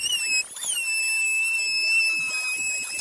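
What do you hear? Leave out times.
Corded electric drill running in a series of short trigger pulls at fixings in a plastic wall panel.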